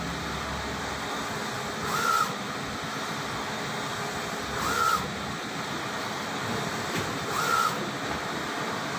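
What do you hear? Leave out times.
UV flatbed printer printing: a steady whir of fans and motors.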